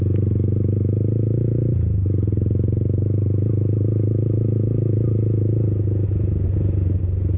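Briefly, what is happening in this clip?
Exhaust note of a Yamaha MT-15's single-cylinder four-stroke engine through an aftermarket Akrapovic exhaust, running at steady revs while the bike rides along. The note is low and steady, with a few brief dips.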